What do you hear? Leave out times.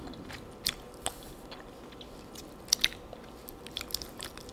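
Chewing gum close to the microphone: irregular wet clicks and smacks.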